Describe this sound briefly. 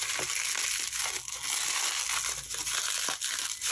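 Plastic bubble wrap crinkling and rustling in irregular bouts as hands pull it apart.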